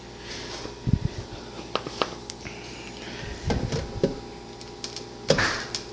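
Handling knocks of a NutriBullet cup packed with frozen banana being shaken and moved about. There are a few separate thuds and clunks, with a slightly longer knock near the end as the cup goes back on its base. A faint steady hum runs underneath.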